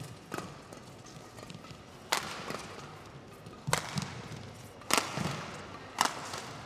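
Shuttlecock struck back and forth by badminton rackets in a fast doubles rally: five sharp cracks, one every second or two, with duller thuds of players' feet on the court between them.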